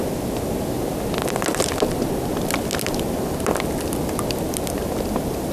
an alder tree with its roots frozen in icy ground
Utenos rajonas, Utenos apskritis, Lietuva, 16 March 2013